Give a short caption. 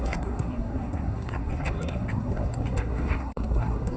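A cat chewing and lapping wet food from a plate, with many small, quick wet clicks and smacks, over a steady low hum.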